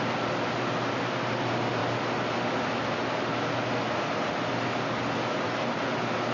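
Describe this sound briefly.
Steady running noise of a BTS Skytrain metro train, an even rush with a low hum that holds level throughout.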